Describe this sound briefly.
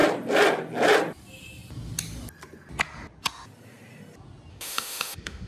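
A wooden model Jeep's coil-spring axle being pressed down by hand.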